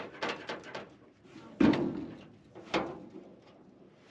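A loose, rusted steel car hood being handled on grass. It rattles and scrapes for about the first second, then bangs twice, about a second apart, the first bang the louder.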